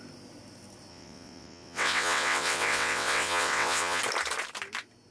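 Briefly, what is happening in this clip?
African grey parrot grooming itself.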